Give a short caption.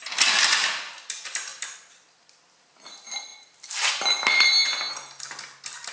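Steel hydraulic trolley jack being dragged across a concrete floor and set under a small tractor's front end: scraping, metal clanks and clinks, and runs of quick clicks as the jack is worked.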